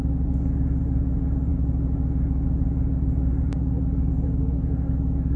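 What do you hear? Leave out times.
A vehicle's engine idling steadily with a low, even hum, heard from inside its cab.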